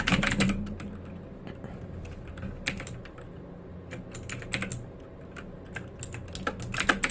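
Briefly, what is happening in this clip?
Computer keyboard typing in quick runs of keystrokes.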